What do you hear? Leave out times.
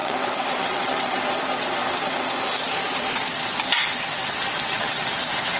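Drill press running with a steady hum while a twist drill bores through an aluminium indexing plate.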